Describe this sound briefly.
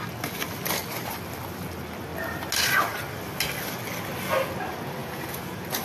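Metal spatula scraping and knocking against a metal wok as sauce-coated fried chicken pieces are tossed.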